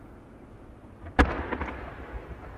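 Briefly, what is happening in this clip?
Aerial firework shells bursting.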